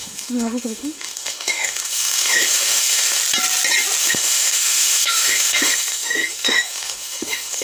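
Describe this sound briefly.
Chopped shallots, garlic and curry leaves sizzling in hot coconut oil in a wide metal pan, with scraping and clicking from the stirring against the metal.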